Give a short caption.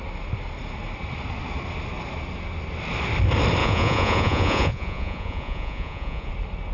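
Wind rushing past the open door of a jump aircraft in flight, mixed with the aircraft's engine noise on the camera microphone. The noise swells and drops several times.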